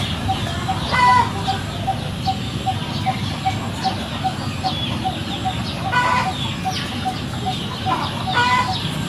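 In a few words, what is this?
chicken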